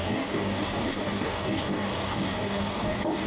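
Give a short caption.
Indesit front-loading washing machine spinning: the drum motor runs with a steady hum and a high whine that wavers up and down, with a few light knocks.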